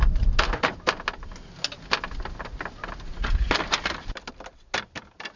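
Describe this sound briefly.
Bamboo poles and split-bamboo slats knocking and clattering against each other as they are laid and tied into a hut floor, in irregular clusters of hollow knocks.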